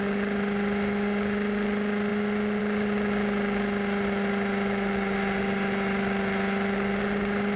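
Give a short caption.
HPI Baja 5B SS 1/5-scale RC buggy's small two-stroke petrol engine running under throttle, heard close up from the car itself.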